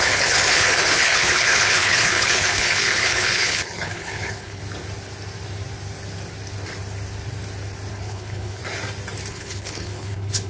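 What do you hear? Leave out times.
Whole masoor dal, soaked and drained, frying in hot oil in a steel pan.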